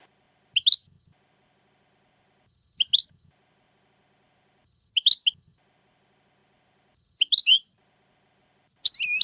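European goldfinch giving short, high chirping phrases, five times about two seconds apart, the last one a little longer.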